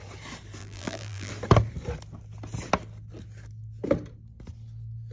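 Packing material and a cardboard shipping box rustling as they are pulled open, with a few sharp clacks of hard plastic graded-card slabs set down on a table; the loudest clack comes a little under one and a half seconds in. A low steady hum runs underneath.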